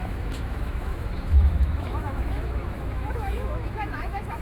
Taipei EXPO Park, Taiwan - Soundwalk
Follow the footsteps, Walking through the park, Environmental sounds, Traffic Sound, Aircraft flying through, Tourist, Clammy cloudy, Binaural recordings, Zoom H4n+ Soundman OKM II
Zhongshan District, Taipei City, Taiwan, 10 February 2014